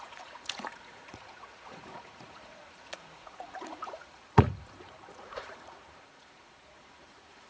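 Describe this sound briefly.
Kayak paddling on a creek: soft splashing of paddle strokes in the water, broken by scattered sharp knocks.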